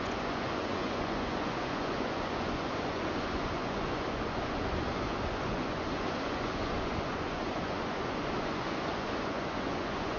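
Steady, unbroken rush of flowing water from a mountain river.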